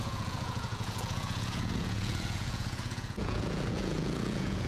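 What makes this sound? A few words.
motorcycle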